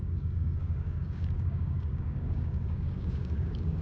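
Steady low engine rumble, like a motor vehicle running nearby, with faint small ticks on top.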